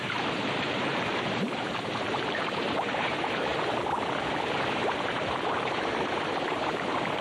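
Yellowstone mud pot boiling: thick mud bubbling steadily, with many small bubbles bursting.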